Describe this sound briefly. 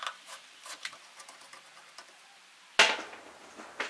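Scattered small clicks and knocks of metal lamp fittings and wooden stem parts being handled and fitted together.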